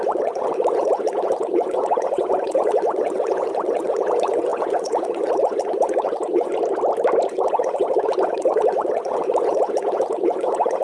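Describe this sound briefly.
Continuous water bubbling: a dense, steady stream of small bubbles popping, with no change throughout.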